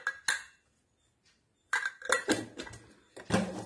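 A stainless steel pressure cooker lid being fitted onto its pot and closed: metal clinking and scraping in a short burst near the start, then a longer run of clattering from about halfway through.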